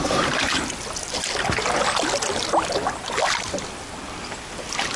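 Water splashing and light knocks at irregular intervals around a small boat being steered in a river current, over a soft steady water hiss.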